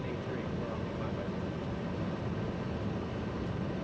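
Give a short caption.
Steady flight deck noise of a Boeing 757 taxiing: the engines at idle and the cockpit air conditioning make a loud, even noise with a faint steady whine running through it.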